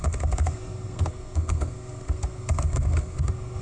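Computer keyboard being typed on: a quick run of keystrokes at first, then shorter groups of key clicks with brief pauses between, over a faint steady hum.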